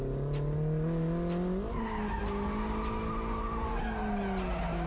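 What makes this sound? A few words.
car engine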